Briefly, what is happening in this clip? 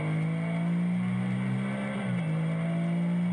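Porsche 996 GT3 Cup's naturally aspirated flat-six, heard from inside the cockpit at racing speed. The engine note climbs steadily through each gear and drops sharply at every upshift, with quick dips and blips where the driver brakes and changes down.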